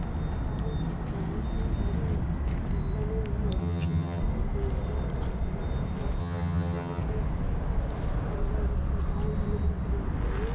Soundscapes > Urban
20250312 JardinsMontbauV21 People Birds Chill
Birds, Chill, Jardins, Montbau, People